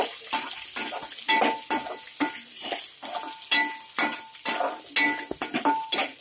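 Chopped onions, green chillies and curry leaves sizzling in hot oil in a metal kadai while a metal ladle stirs and scrapes them. The ladle strikes the pan about twice a second with short ringing clinks.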